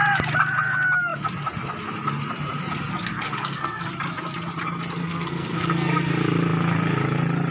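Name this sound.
rooster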